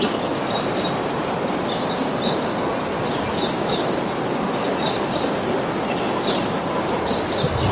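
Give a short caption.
Outdoor ambience with small birds chirping over and over in short, high notes, over a steady hiss.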